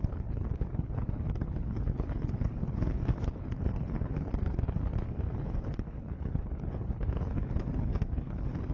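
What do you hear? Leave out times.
Wind buffeting the microphone of a motorcycle-mounted camera while the motorcycle rides along, with its engine and road noise underneath. The sound is a loud, steady rush.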